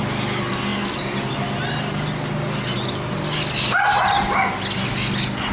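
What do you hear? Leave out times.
Insects chirping faintly over a steady low hum.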